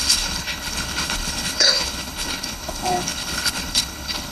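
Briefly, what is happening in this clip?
Food preparation in a steel bowl: semolina and water poured in, scattered knocks of a wooden bowl and utensils against the steel.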